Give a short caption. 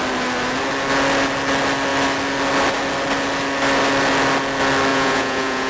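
Electric motor and propeller of an RC flying wing in flight, heard over a constant rush of wind and hiss: a whine that rises and falls in pitch with the throttle in the first part.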